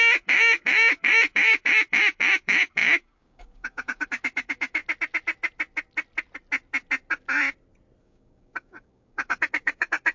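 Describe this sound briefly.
Duck call blown in long runs of rapid quacks, six series with short breaks between them.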